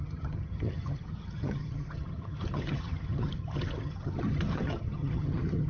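Wind buffeting the microphone aboard a fishing boat at sea, a steady low rumble, with scattered light knocks and taps.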